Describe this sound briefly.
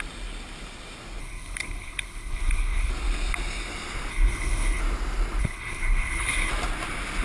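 Snowboard sliding and carving over groomed snow, its edges hissing and scraping in waves as the rider turns, with wind rumbling on the helmet-mounted camera and several sharp knocks.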